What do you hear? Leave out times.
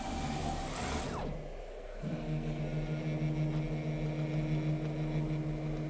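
CNC router gantry jogging along its X axis, driven by Nema 34 stepper motors through planetary gearboxes: a faint whirr that runs steadily.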